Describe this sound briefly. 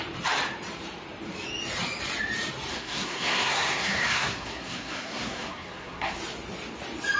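Steel putty blade scraping wall putty across a plastered wall in a series of strokes.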